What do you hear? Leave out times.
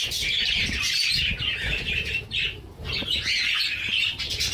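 A flock of budgerigars chattering and warbling continuously in a dense, busy chorus.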